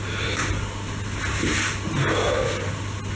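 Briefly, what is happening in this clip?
A person shifting on a foam exercise mat: a few soft taps as the hands are placed on the mat and short breaths as he moves, over a steady low hum.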